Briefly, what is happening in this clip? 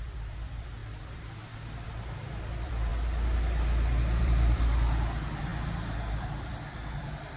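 A bus driving past close by on a town street.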